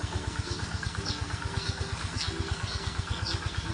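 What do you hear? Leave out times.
A small engine idling steadily with an even, fast low throb.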